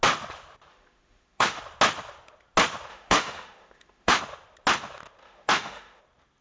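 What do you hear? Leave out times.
Handgun shots fired in quick pairs and short strings.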